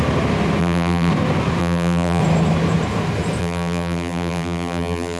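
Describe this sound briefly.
The Cummins ISL9 inline-six diesel of a NABI 40-SFW transit bus, heard from on board, pulling under load.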